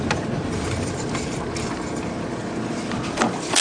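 A car heard from inside its cabin, running quietly with a steady low rumble. A sharp click comes near the end.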